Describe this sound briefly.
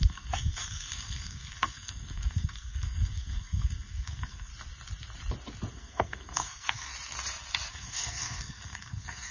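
Egg and onion frying in a pan, sizzling steadily, with a spoon stirring and scraping against the pan in scattered clicks.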